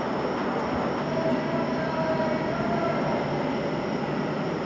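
Steady rumbling outdoor background noise, with faint drawn-out whining tones coming in about a second in.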